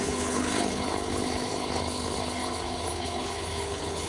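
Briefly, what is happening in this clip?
Anko espresso machine's pump buzzing steadily while it pushes water through the ground coffee to brew an espresso shot.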